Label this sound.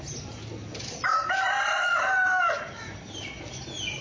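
rooster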